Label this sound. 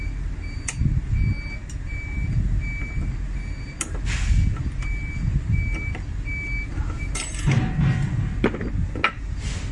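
reversing alarm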